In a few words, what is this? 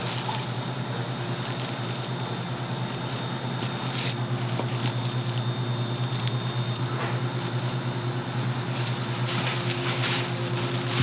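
plastic sheet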